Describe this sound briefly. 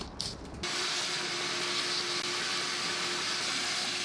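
Shop vacuum running steadily, its hose nozzle working along the rear window's empty seal channel.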